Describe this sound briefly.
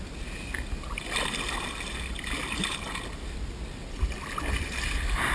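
Kayak paddle strokes dipping and splashing in river water, with small knocks scattered through.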